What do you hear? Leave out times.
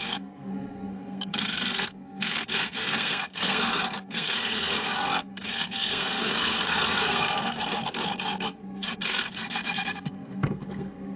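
Wood lathe spinning a pine bowl while a hand-held turning tool cuts and scrapes its outside in stop-and-start passes, over a steady low hum from the lathe.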